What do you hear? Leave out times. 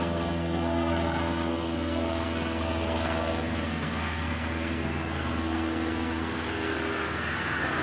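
A large engine droning as it passes.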